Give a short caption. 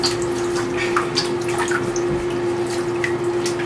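Water splashing and dripping in a bathtub as wet puppies are handled and washed, in many short, irregular splashes. A steady hum runs underneath.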